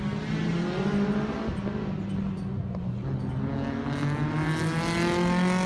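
Car engine revving under acceleration, its pitch climbing in several pulls. It is loudest about four and a half seconds in.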